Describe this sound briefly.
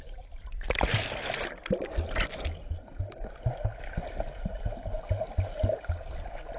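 Sound heard underwater in a swimming pool: bubbles and rushing water come in several bursts as a swimmer moves and breathes out, over a steady hum, with low thuds throughout.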